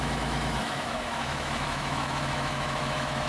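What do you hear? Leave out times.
Fire engine's engine running steadily with a deep rumble.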